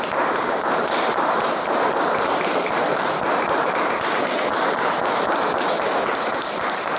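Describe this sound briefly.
The last chord of a violin trio dying away in a reverberant chapel.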